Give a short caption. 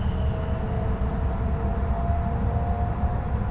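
Inside a Tohoku Shinkansen car pulling away and gathering speed: a steady low running rumble, with the traction motors' whine slowly rising in pitch.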